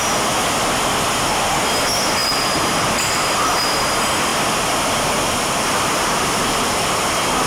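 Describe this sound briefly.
Steady, loud machine din of a PALI PEPA 30/30/8 triblock bottle filler and its conveyor running, filling beer into brown glass bottles, with occasional high clinks of glass.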